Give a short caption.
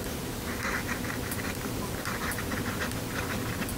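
A Sheaffer Tuckaway fountain pen's gold nib scratching faintly across paper in short, stop-start strokes as it writes cursive letters.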